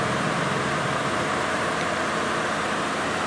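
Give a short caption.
Steady, even background hiss of room noise with no events in it.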